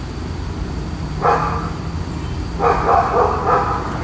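Short animal calls in the background: one brief call about one and a half seconds in, then a run of several calls about three seconds in, over a low steady room hum.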